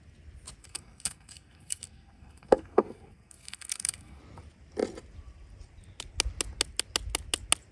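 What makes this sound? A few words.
knife tapping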